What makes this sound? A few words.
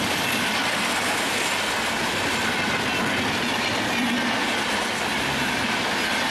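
train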